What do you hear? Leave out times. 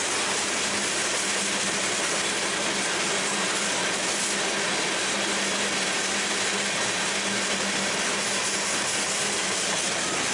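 Freight cars of a mixed freight train (covered hoppers, lumber-loaded flatcars, tank cars) rolling past close by: the steady, loud noise of steel wheels running on the rails, without pause.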